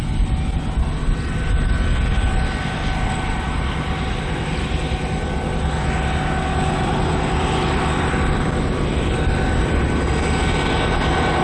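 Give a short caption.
G-class diesel-electric locomotive hauling a loaded aggregates train, its engine drone growing steadily louder as it approaches and passes.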